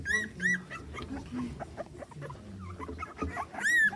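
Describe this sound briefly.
Schapendoes puppies whimpering and yipping.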